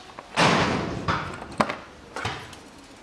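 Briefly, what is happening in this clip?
Small clicks and knocks of a hand tool and fingers working the bolts on a plastic engine cover.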